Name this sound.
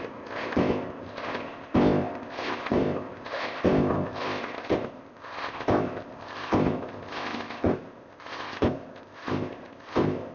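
fireworks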